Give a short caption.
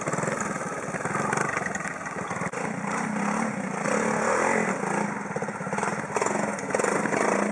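Classic trials motorcycle engines running at low speed, the throttle opened and closed in short bursts as the bikes climb over rocks and roots. The sound changes abruptly a couple of times as it switches from one bike to another.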